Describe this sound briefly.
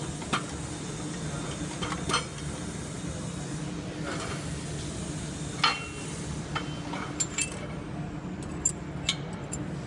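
Steel gears of a Chevy S-10 rear differential clinking and knocking as they are handled and lifted out of the axle housing: about a dozen irregular, sharp metal clinks over a steady low hum.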